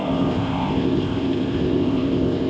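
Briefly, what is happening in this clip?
Dirt bike engines running and revving, the pitch climbing and dropping again and again as the throttle is worked through the gears.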